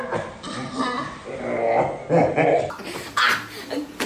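Pillow-fight sounds played in slow motion: slowed-down, deep-pitched voices and pillow hits. About three seconds in, the sound switches back to normal speed, with quick, sharp swishes and hits.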